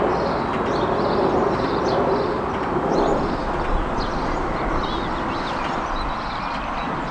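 Outdoor background ambience: a steady hiss with scattered small bird chirps throughout, and one short tap about three and a half seconds in.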